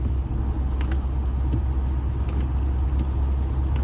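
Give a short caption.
Steady low road and tyre rumble inside a car cabin driving on a wet highway, with scattered light ticks.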